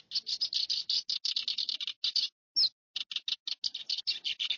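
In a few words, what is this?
songbird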